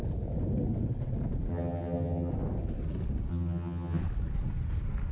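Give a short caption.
Wind buffeting the camera microphone, a steady low rumbling rush.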